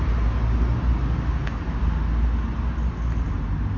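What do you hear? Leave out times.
Steady rumble of road traffic.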